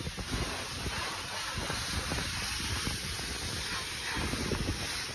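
Self-serve car wash high-pressure wand spraying soapy water onto a car's boot and rear window: a steady hiss of spray, with wind buffeting the microphone.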